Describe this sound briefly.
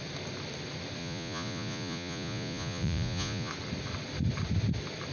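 Light plastic clicks and soft knocks from a ring fill light and its black plastic mount being handled and fitted together.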